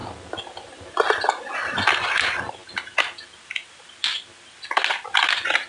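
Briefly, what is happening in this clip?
Plastic packaging of cured bacon ends being cut and torn open with a knife.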